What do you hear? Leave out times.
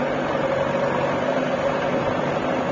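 Diesel engines of a backhoe loader and a tractor running steadily with a steady whine.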